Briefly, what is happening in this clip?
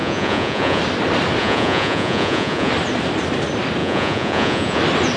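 Freight cars of a long mixed freight train rolling past: a steady rumble of steel wheels on rail, with regular clacks as the wheels run over rail joints.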